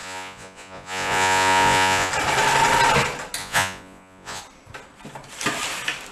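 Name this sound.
sewing machine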